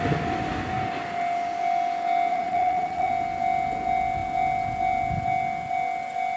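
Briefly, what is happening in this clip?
Japanese level-crossing warning bell ringing in a steady repeating rhythm.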